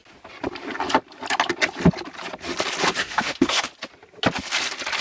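Unpacking a boxed LED work light: a cardboard box being opened and the lamp in its plastic film wrapping lifted out, with crinkling and rustling and many small knocks and scrapes.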